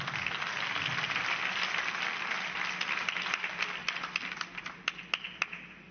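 Theatre audience applauding: dense clapping for about four seconds that thins into scattered single claps and dies away near the end.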